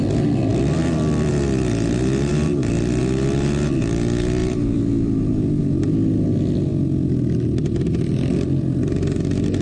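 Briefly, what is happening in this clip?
Racing kart engines running hard, several at once, their pitches rising and falling and crossing as the karts accelerate and lift off. The camera kart's own engine sounds closest, loud and continuous.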